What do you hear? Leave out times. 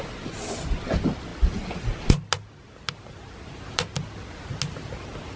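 Wood fire burning in a stove, giving a handful of sharp, separate pops over near silence.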